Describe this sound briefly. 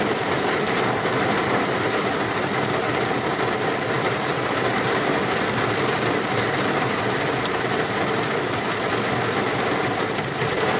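Heavy rain falling steadily, a constant dense rushing noise with no separate claps.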